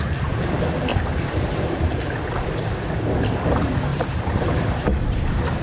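Kayak paddling inside a concrete culvert: a few sharp splashes and drips of a paddle in the water, over a steady low rumble.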